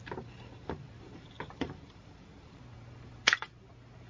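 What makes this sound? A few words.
snips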